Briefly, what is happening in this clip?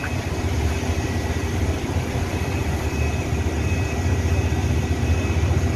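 Steady low drone of running machinery.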